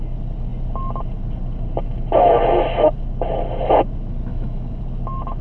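Amateur-radio repeater audio over a steady low hum: a short beep about half a second in, then a weak transmission that comes through as two bursts of static about two seconds in, and another short beep near the end. The static is a station that did not quite make the repeater.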